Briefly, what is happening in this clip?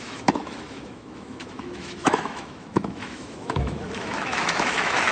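Tennis rallies on a clay court.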